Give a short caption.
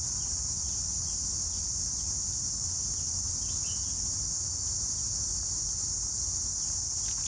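Steady high-pitched insect chorus shrilling without a break, with scattered short bird chirps over it and a low rumble underneath.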